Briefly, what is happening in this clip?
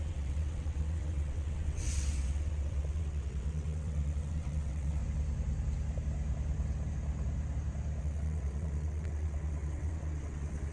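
Heavy truck's diesel engine idling steadily.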